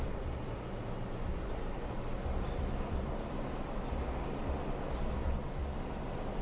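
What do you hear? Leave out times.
Steady low rumble of road and engine noise heard from inside a moving car.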